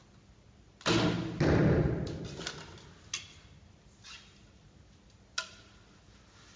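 A 50-pound Hoyt Dorado recurve bow shooting: a sharp crack of the string at release, then about half a second later a louder thud of the arrow striking the target, both echoing through a large concrete hall. A few light clicks follow as the next arrow is handled.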